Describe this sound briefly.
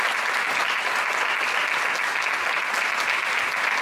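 Audience applauding.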